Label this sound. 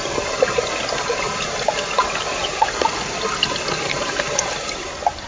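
dripping water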